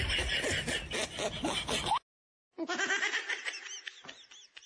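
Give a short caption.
Laughter in quick, evenly spaced 'ha-ha' pulses.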